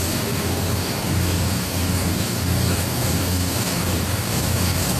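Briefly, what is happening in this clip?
Oxy-fuel cutting torch hissing as it cuts through steel well casing, over a steady drone of rig machinery.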